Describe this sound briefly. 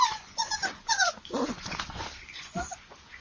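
Young puppies whining and yelping in short, high, falling cries.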